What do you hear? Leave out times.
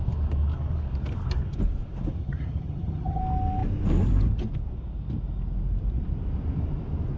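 Ford F-350's 6.7-litre Power Stroke turbo-diesel V8 running steadily under load while plowing snow.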